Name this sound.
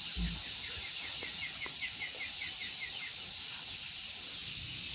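insects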